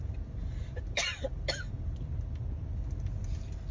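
Steady low road rumble inside a moving car's cabin, with a person coughing twice, sharply, about a second in.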